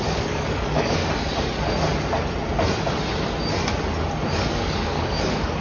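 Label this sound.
bag-making machine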